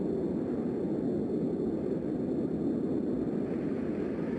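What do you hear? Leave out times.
A steady low rumbling drone from the soundtrack.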